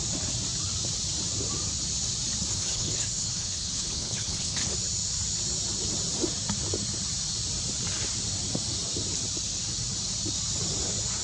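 Steady high-pitched insect chorus, with faint scattered rustles and ticks of dry leaves as a baby monkey picks through the leaf litter.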